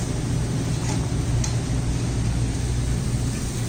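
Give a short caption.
Steady low hum of supermarket refrigeration.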